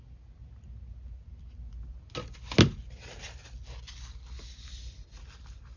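A sharp paper rustle about two and a half seconds in, then soft crinkling and rubbing as a tissue is pressed and dabbed over a freshly glued photo to blot the glue.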